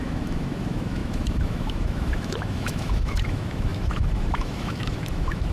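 Shallow paddy water sloshing and dripping as hands work a fishing net in it, with scattered small splashes and drips over a steady low rumble.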